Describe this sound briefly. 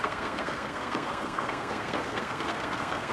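Steady rain falling: an even hiss with faint, scattered drop ticks.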